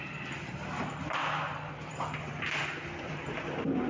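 A wooden door and its metal lock being handled: two sharp clacks about a second and a half apart, then a duller thud near the end, over a faint steady hum.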